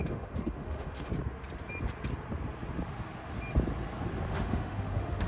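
Drink vending machine being used beside a road, over a steady low rumble of traffic. A few short high beeps and clicks come as the selection is made, then a sharp clatter near the end as the plastic bottle drops into the dispensing tray.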